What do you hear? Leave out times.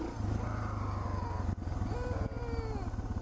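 Motorcycle engine running as the bike rides along.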